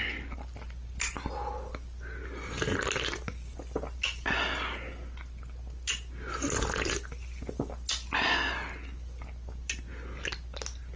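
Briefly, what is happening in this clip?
Mouth and throat sounds of someone drinking soda from a can: many sharp wet clicks and swallowing gulps.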